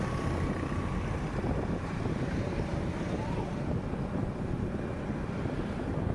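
Steady road-traffic noise from vehicles on a highway, with wind buffeting the microphone.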